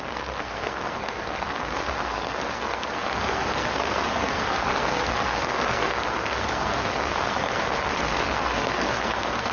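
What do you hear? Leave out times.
Steady rain falling, an even hiss with fine scattered patter.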